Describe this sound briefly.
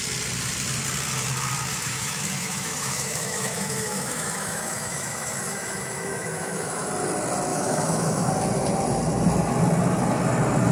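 O-scale model trains running on a layout: a steady whir of motors and gearing with the rattle of wheels over the rails.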